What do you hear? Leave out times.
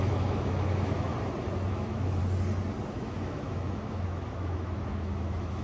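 High Speed Train's Class 43 diesel power car running in.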